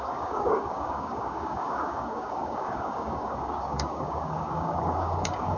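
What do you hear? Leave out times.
Outdoor field ambience.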